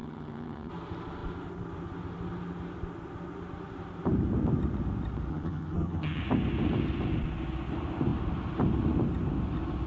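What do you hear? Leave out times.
Lo-fi cassette recording of a live set: a steady droning, hum-laden sound with held tones.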